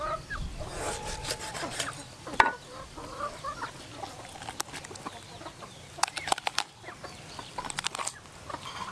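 Chickens clucking in short calls, with the sharp knocks of a cleaver chopping a raw chicken on a wooden chopping board: one loud knock about two seconds in and a quick cluster of knocks a few seconds later.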